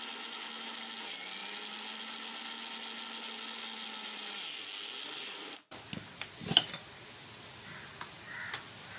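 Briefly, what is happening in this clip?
Electric mixer grinder running in short pulses, its steel jar grinding cashews into an oily paste.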